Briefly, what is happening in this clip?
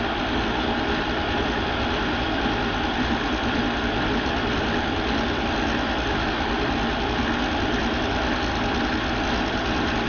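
Milling machine running a large fly cutter fitted with a TNMG434 carbide insert, taking a facing cut across a metal plate: a steady, even machining noise of motor, spindle and cutting.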